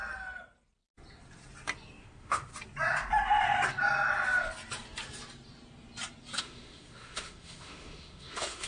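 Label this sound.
rooster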